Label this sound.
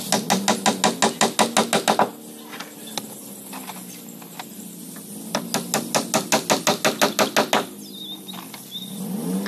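hammer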